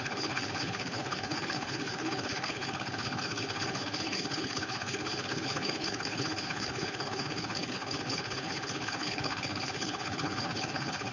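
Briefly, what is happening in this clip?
Cine film projector running: a steady, fast mechanical clatter with a constant motor whine, unchanged throughout.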